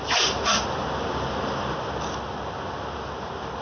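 Howie's cloth hockey tape ripping: two short, sharp rips about a third of a second apart as a strip is pulled and torn.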